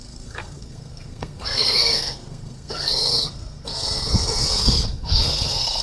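Toy RC car's electric motor whining in about four throttle bursts, each rising and falling in pitch as the car drives over sand and climbs a mound, with a low rumble underneath.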